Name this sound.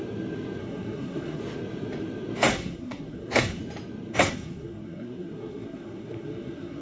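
hammer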